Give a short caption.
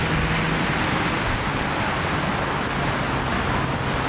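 Motorcycle engine heard from an onboard camera while riding, its note climbing and dropping again and again as the rider works the throttle and gears, under heavy wind rush over the microphone.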